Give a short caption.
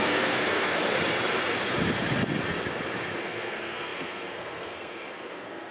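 Intermodal freight train of pocket wagons carrying truck trailers rolling past on the rails, a steady loud wheel-on-rail rumble.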